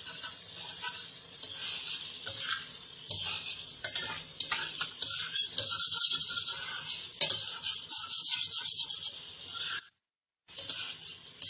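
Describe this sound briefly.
Chicken pieces sizzling in oil and tomato in a metal karahi (wok) while a flat metal spatula stirs and scrapes against the pan, with frequent sharp scraping clacks over the steady sizzle. This is the bhuna stage, the frying-down of the karahi.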